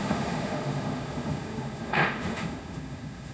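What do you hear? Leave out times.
Small cut walnut blocks being set down and shuffled into a row on a wooden workbench: light wooden knocks and clacks, about eight of them at irregular intervals, over a steady low hum.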